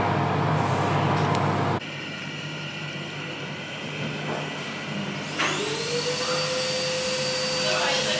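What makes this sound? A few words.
machinery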